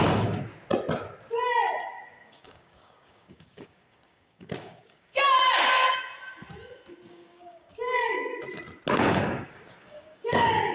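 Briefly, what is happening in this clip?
Judo throws landing on foam mats.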